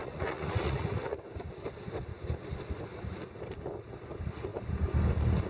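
Wind buffeting the microphone aboard a sailing yacht under way, over the wash of choppy water against the hull. The buffeting grows heavier about four and a half seconds in.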